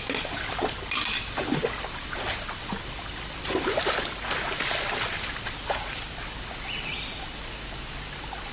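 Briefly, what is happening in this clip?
Shallow stream water trickling among rocks.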